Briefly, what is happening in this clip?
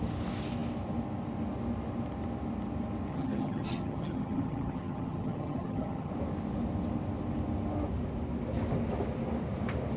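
Inside a Class 345 electric train running at speed: a steady rumble of wheels on the rails with the hum of the traction equipment and scattered clicks.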